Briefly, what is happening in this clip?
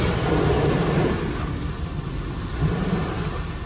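High-pressure water jets of a Ryko Radius HT touchless car wash spraying down onto the car, a steady loud rush of water on the roof and windshield heard from inside the car.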